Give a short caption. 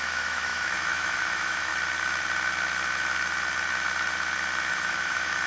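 Challenger II ultralight's pusher engine and propeller running steadily in flight, a constant high-pitched drone.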